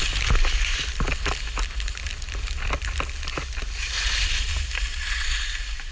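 Skis hissing over snow while wind rumbles on the camera's microphone, with scattered clicks and knocks throughout and a sharper knock about half a second in.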